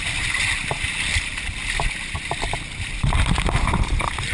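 Muddy water sloshing and splashing as a person crawls on hands and knees through a mud pit, with a cluster of louder splashes and knocks a little over three seconds in.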